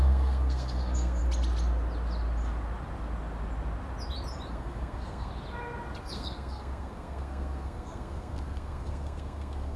ул. Трудовая, дом, г, Костянтинівка, Донецька область, Украина - Пение синиц во время снега
Синицы, шелест крыльев голубей и порывы ветра. Звуки людей, машин и шагов по снегу